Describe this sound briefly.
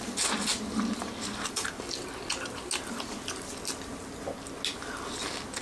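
Close-miked biting and chewing of sauce-dipped corn on the cob: irregular crisp crunches as kernels are bitten off the cob, with chewing between bites.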